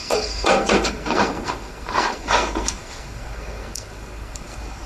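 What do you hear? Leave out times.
A screwdriver working small screws in and out of the metal frame of an Océ PlotWave 300 scanner, with irregular clicks, scrapes and rubbing as screws and small parts are handled.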